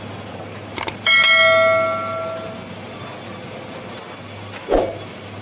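Two quick clicks, then a bright bell ding that rings out and fades over about a second and a half: the notification-bell sound of a subscribe-button overlay. A single heavy thud near the end, over a steady low machine hum.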